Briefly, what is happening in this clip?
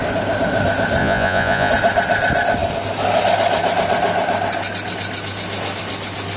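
Lathe running with a brass plate spinning on it.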